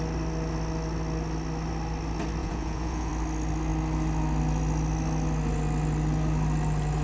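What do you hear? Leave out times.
Kartar Hurricane combine harvester's diesel engine and machinery running steadily under load, a loud even hum.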